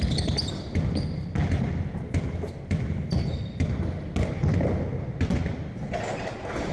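Basketball bouncing on a wooden court in irregular thuds, one to two a second, with a few short high squeaks of sneakers on the floor about half a second in and near three and a half seconds in.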